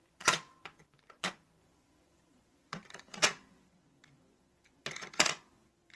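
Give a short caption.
2x2 coin holders clacking as they are handled and set into a storage box.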